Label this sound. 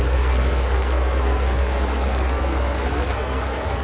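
snowfall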